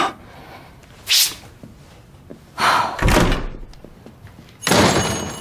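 Three separate knocks and thuds: a short sharp knock about a second in, a heavier, deeper thud around two and a half seconds in, and another bang about four and a half seconds in that dies away over about a second.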